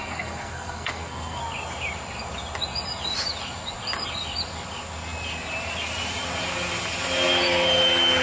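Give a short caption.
Model airplane's motor whining overhead.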